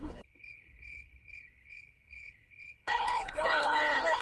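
Insect chirping: a steady high chirp repeated between two and three times a second, heard after crowd chatter cuts off abruptly. About three seconds in, loud crowd voices break in.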